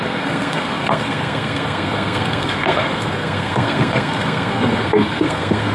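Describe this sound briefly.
Oil heating in a frying pan on a gas burner: a steady hiss with scattered, irregular sharp ticks and pops as the oil starts to spit.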